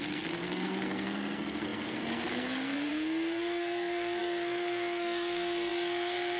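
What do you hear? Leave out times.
Mini pulling tractor's engine at full throttle under load while it drags a weight-transfer sled.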